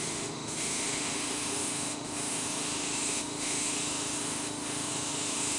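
Airbrush spraying paint in a steady hiss, with short breaks every second or two where the trigger is let off between passes. A steady low hum runs underneath.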